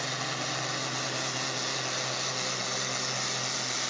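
International Harvester tractor's diesel engine running at full load while pulling a weighted sled, a steady low drone that holds without rising or falling.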